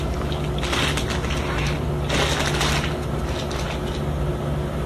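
Rustling of bedding and clothing as a toddler crawls across a bed, in two short bursts about a second and two and a half seconds in, over a steady low hum.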